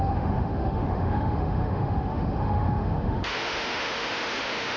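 Steady rumbling noise, heavy in the low end, that switches abruptly about three and a half seconds in to an even, brighter hiss.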